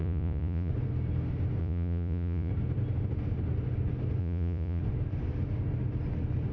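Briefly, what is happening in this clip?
Steady engine drone and road rumble of a moving vehicle heard from inside the cabin, with a constant low hum that does not change.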